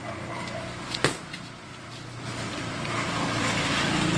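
A boxing glove punch lands with a single sharp smack about a second in. A vehicle running nearby grows louder through the second half.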